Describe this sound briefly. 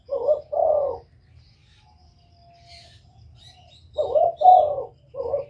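Spotted dove cooing: two coo notes.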